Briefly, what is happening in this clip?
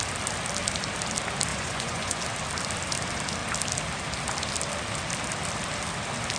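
Steady rain falling at night on grass, leaves and a puddled path: an even hiss with many sharp individual drop splats.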